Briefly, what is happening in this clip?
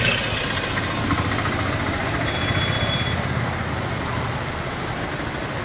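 Steady rush of a swollen, muddy monsoon river in flood.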